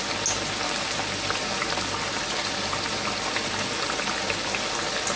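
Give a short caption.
Hot oil frying slices of breadfruit in a pot.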